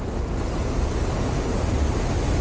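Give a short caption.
Toyota Tacoma pickup's engine running at low speed as the truck drives through a shallow creek ford, with water splashing up around the tyres and the creek rushing by. The sound grows steadily louder as the truck comes through the water.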